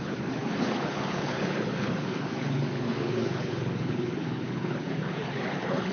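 Steady street ambience dominated by motor traffic noise, with no clear speech.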